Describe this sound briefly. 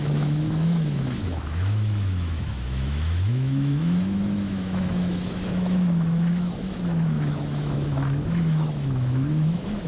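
Jet ski engine running at speed.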